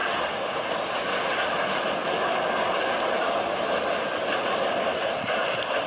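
Grain hopper wagons of a freight train rolling away over the rails: a steady rolling noise of steel wheels on track, with a few light clicks.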